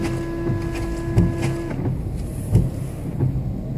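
Windshield washer pump of a 2008 Toyota Corolla whining steadily, then cutting off about two seconds in, while the wipers sweep the glass with a knock about every one and a half seconds as the blades turn, heard from inside the cabin.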